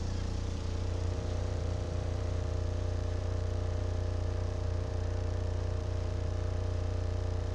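AudioPipe TXX-BDC4-12 12-inch subwoofer playing a steady low test tone around 35 Hz, the frequency the owner takes for the box's sweet spot, with a steady higher buzz of overtones over the deep drone.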